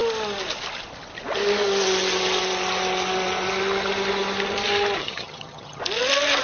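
Brushless electric motor of a 3S RC speed boat whining as it runs on the water. The pitch sags and the sound fades about half a second in, holds a steady pitch for about three and a half seconds, then fades again before rising back near the end.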